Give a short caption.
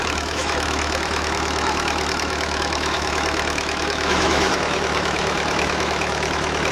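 Small farm tractor engine running steadily at low speed while towing a wagon along a trail.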